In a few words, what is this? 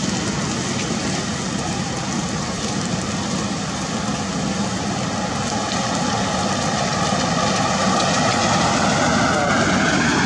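engine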